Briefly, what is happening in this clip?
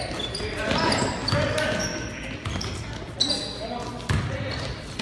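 A basketball being dribbled and bouncing on a hardwood gym floor during a game, a scatter of short thuds throughout. Indistinct voices of players and onlookers run alongside.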